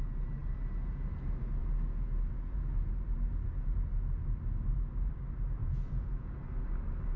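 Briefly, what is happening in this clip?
Steady low road and engine rumble of a car driving through city traffic, heard from inside the car.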